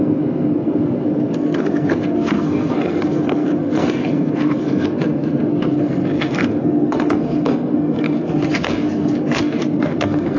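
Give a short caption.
Cardboard box and plastic packaging being handled: scrapes, crinkles and clicks as the box is opened and its bagged contents are moved about. A steady low hum runs underneath.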